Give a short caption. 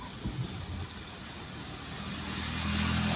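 A road vehicle's engine passing close by on a wet road, heard from inside a car.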